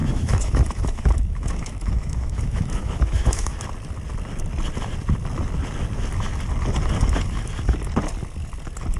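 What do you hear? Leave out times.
Downhill mountain bike descending a rough dirt trail at speed: the tyres rumble, wind buffets the microphone, and the bike rattles and knocks over roots and bumps.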